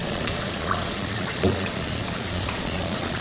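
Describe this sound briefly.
Balushahi rounds deep-frying in hot oil in a black pan, the oil sizzling and bubbling steadily. A few sharp light clicks come from the metal spoon used to turn them.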